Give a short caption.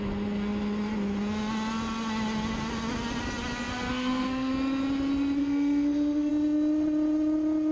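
Sirio TT85 100cc two-stroke kart engine at race speed, heard onboard.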